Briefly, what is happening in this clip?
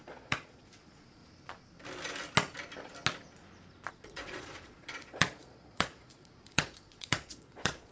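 A basketball bouncing on concrete and shots hitting the backboard and rim of a portable hoop: many sharp, irregular thuds and clanks.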